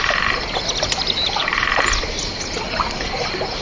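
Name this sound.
animal calls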